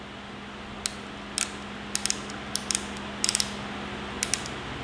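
Outside micrometer's ratchet thimble clicking as it is closed onto a piston skirt to measure its diameter: sharp, light clicks in irregular small groups, starting about a second in, over a steady low hum.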